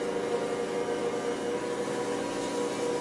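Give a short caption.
Ankarsrum Assistent stand mixer's motor running steadily, turning the stainless steel bowl while the roller and scraper work a double batch of dinner-roll dough.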